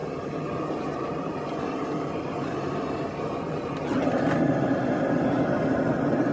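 Compressed air hissing steadily from a blow-gun hose into a plastic headlight lens, louder from about three and a half seconds in.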